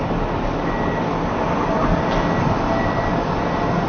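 Steady outdoor hum of distant road traffic heard from high up, with a faint high beep coming and going, like a vehicle's reversing alarm.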